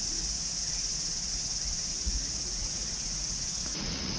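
Steady high-pitched insect chorus, with one short low thump a little over two seconds in.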